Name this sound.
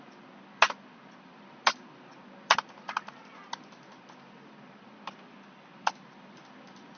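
computer keyboard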